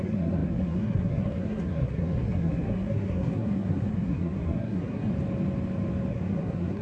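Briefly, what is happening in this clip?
Airliner's turbofan engines running at taxi power, heard from inside the cabin: a steady low rumble with a steady mid-pitched tone over it.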